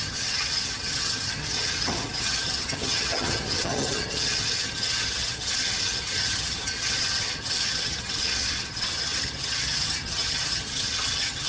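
Hand-chain hoist (chain fall) being hauled to lift a heated flywheel shrink link: the chain rattles through the pocket wheel and the load brake ratchet clicks in a steady rhythm. There is one sharper metallic knock about three and a half seconds in.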